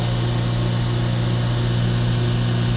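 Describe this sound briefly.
Renault Trafic's 1.6 diesel engine held at a steady raised speed of about 3000 rpm, a constant even drone heard from inside the cab. The revs are being held to burn soot out of the diesel particulate filter after a cleaning-fluid flush.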